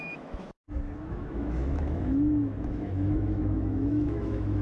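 A short high beep, then, after a brief break in the audio, an electric scooter's motor whining over a steady low rumble, its pitch rising and falling again and again as the speed changes.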